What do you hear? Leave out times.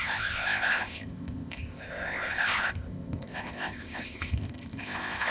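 Fishing reel being cranked in short spells while fighting a hooked bluefish, a scraping, grinding noise that comes and goes several times, over a steady low hum.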